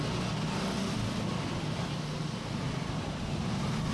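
Steady outdoor street noise with a low rumble of road traffic.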